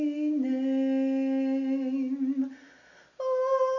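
A woman's voice singing a slow meditative chant in long held notes. The note steps down about half a second in, is held for about two seconds and fades; after a short breath pause a higher note begins near the end.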